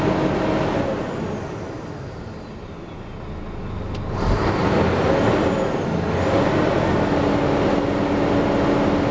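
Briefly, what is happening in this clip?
Scania tipper's diesel engine heard from inside the cab, revved up and held around 2000 rpm.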